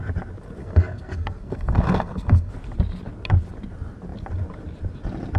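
Irregular sharp knocks and pops, roughly one a second, over a low wind rumble on the microphone.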